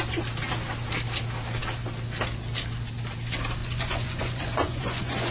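A small dog and a young raccoon play-wrestling on a slatted wooden swing: claws scrabbling and tapping on the wood in quick, irregular clicks, with one sharper knock near the end. A steady low hum runs underneath.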